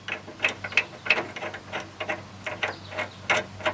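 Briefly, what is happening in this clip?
Hand ratchet clicking in quick runs as the upper control arm's mounting bolts are backed out of their captive nuts.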